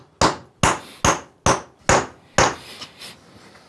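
Hafted round stone hammer striking a bronze axe blank on a stone anvil: seven sharp, ringing blows, about two a second, that stop shortly before the end. The hammering drives up the axe's side flanges.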